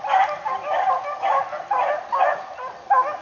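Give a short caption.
A pack of beagles baying in full cry as they run a rabbit, many hound voices overlapping in rapid calls.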